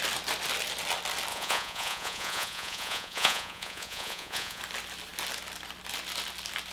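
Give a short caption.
Plastic wrapping crinkling and rustling continuously as it is pulled off a small vinyl figure by hand.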